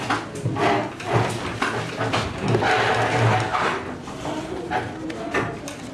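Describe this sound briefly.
Classroom clatter: many short wooden knocks from desks and chairs being bumped and moved, with children's voices in the background.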